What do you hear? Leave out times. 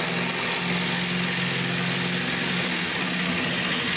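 Corded electric jigsaw cutting through a plywood sheet, running steadily.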